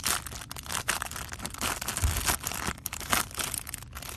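Cardboard box and packaging rustling and crinkling in irregular bursts as a zipper pouch is pulled out of it by hand, with a dull bump about halfway through.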